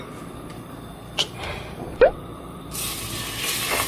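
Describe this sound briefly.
A few sharp clinks of wooden chopsticks against a ceramic bowl as slices of beef are dipped in beaten egg.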